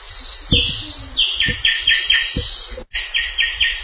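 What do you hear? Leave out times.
A recorded bird call played on a loop as a trapping lure.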